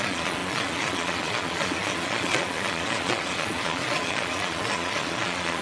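Paper bag making machine running at speed: a steady, fast mechanical clatter as the bags are formed and fed out onto the stack, with two louder clicks about halfway through.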